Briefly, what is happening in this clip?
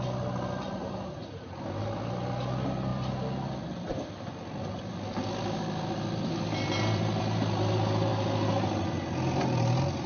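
JCB 3DX backhoe loader's diesel engine working under load, its note rising and dipping again and again as the front bucket pushes and scoops soil.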